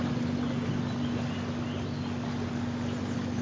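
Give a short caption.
Steady low drone of a distant motorboat engine over wind and lake water.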